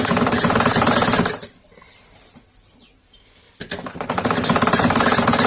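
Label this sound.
sewing machine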